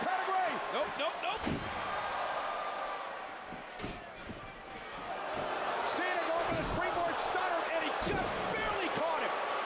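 Large arena crowd cheering and shouting, with heavy thuds of wrestlers' bodies and kicks landing in a wrestling ring. One thud comes about one and a half seconds in and two more come near the end.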